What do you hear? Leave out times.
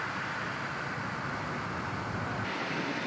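Steady outdoor street noise with distant traffic: a constant hiss that shifts abruptly in level and tone a few times.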